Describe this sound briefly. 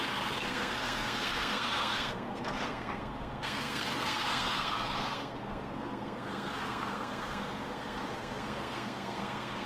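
A hand float sweeping over wet concrete, a wet rasping swish that swells and fades with each pass. A steady motor hum runs underneath.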